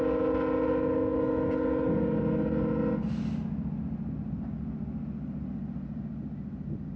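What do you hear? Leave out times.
A VIA Rail passenger train's coaches roll past on the rails.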